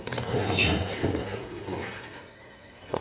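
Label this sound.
parakeet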